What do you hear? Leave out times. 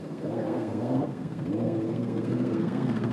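Several racing runabout personal watercraft engines revving as the skis race past, their pitch sliding up and down.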